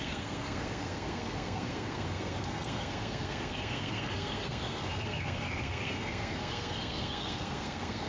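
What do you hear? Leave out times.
Woodland ambience: small birds chirping on and off over a steady background rush.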